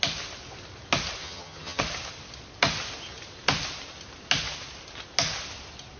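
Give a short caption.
Cutting into a lychee branch.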